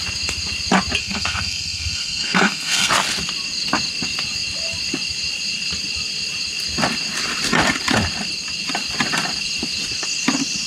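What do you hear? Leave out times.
Steady chorus of night insects, with scattered short clicks and knocks of a utensil working in a stainless-steel bowl.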